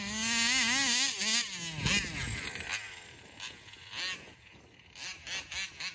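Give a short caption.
Two-stroke engine of a gas-powered large-scale RC car running well, revving up and easing off again and again as the car is driven around, its pitch rising and falling. It comes through loudest in several close passes and fades between them when the car runs farther off.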